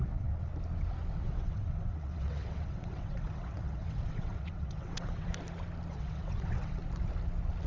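Open-air lake ambience: a steady low rumble with a light wash of lapping water, and two sharp clicks about halfway through.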